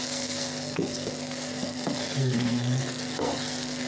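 Dry vermicelli being crushed by hand in a ceramic bowl: a fine crackling of brittle strands breaking, with a few sharper snaps.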